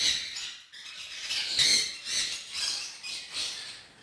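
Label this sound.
parrot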